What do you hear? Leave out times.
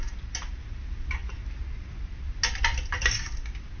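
Cat eating dry kibble from a stainless steel bowl on a wire stand: scattered small crunches and metallic clicks of kibble against the bowl.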